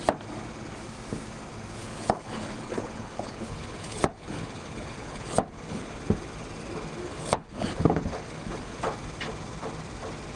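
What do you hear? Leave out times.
Kitchen prep.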